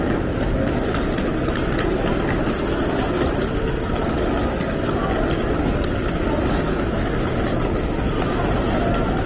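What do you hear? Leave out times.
Steady background din of a busy airport concourse, heard while walking through it: an even low rumble of crowd and building noise with faint scattered clicks.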